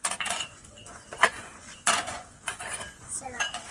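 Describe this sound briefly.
A series of irregular knocks and clinks, about a dozen, spaced unevenly, as of hard objects being handled and set down.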